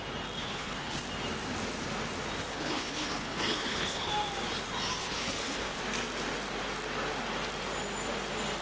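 Steady, even background noise with no distinct event.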